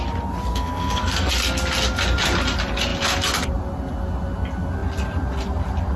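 Kebab wrapper crinkling and rustling as it is unwrapped by hand: a dense run of crackles about one to three seconds in, then only a few soft clicks.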